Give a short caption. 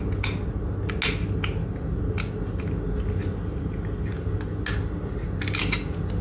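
Hard plastic clicks and snaps from handling an LED headband magnifier as its battery cover is slid shut: a scattering of sharp single clicks.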